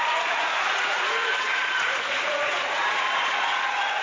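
Audience applauding steadily, a dense continuous clapping.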